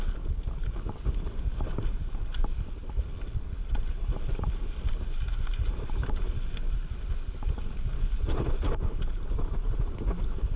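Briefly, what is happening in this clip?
Wind buffeting the microphone over the rattle and crunch of a mountain bike rolling down a rocky, gravelly singletrack, with frequent short knocks and clicks as the tyres hit stones.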